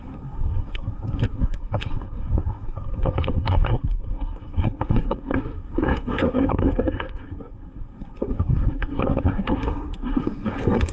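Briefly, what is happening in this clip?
Trad climbing gear clinking and rattling on a harness as the climber moves, with irregular knocks and scrapes of hands and shoes against rock and a low rumble of handling noise on the camera.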